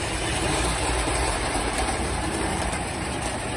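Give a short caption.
Lionel standard gauge toy train running on tinplate track.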